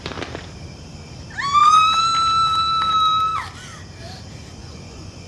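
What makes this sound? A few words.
scream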